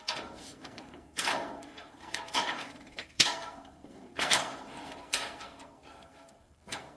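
A steel tape measure being stretched out and handled against a steel chassis frame: a series of short scrapes and clatters, about one a second.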